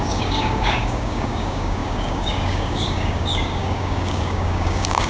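Forest birds chirping here and there in short, scattered calls over a steady low background hum, with a sharp click about five seconds in.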